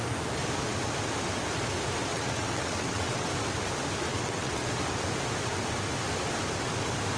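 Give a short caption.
Steady, unbroken rush of fast-flowing river water.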